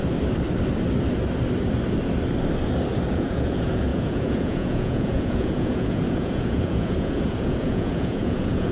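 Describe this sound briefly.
Steady rushing outdoor background noise.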